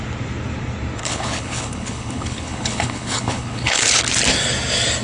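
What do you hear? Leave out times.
Handling noise from a plastic V-mount battery charger and its packaging.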